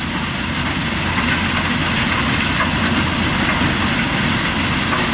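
Heavy diesel construction machinery running steadily: a tracked excavator and a mobile gravel screening plant, with a constant low engine rumble under a rushing mechanical noise.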